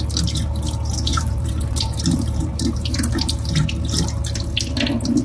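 Water running from a tap into a sink, with irregular splashes.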